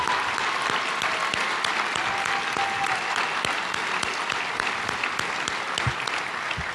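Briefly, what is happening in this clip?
Audience applauding.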